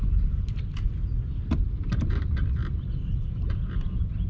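Outdoor ambience aboard a bass boat: a steady low rumble with scattered light clicks and a few faint chirps.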